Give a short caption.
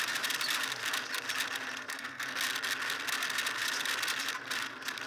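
Hyundai rally car's engine running under way, heard from inside the stripped cabin, its note holding fairly steady over a loud wash of road noise.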